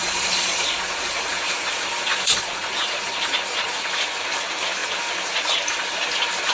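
Hands working wet clay on a potter's wheel: a steady wet hiss with faint small wet ticks, and one sharp knock about two and a half seconds in.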